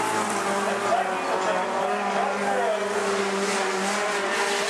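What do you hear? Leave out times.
Several small sedan race cars' engines revving and easing on and off the throttle as a pack laps a dirt speedway oval, the pitch of one engine over another rising and falling throughout.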